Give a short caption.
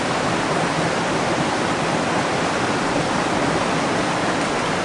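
Steady, even rushing noise with no distinct events, of the kind flowing water or wind in foliage gives.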